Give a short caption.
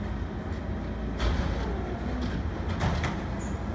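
Garbage truck engine running steadily.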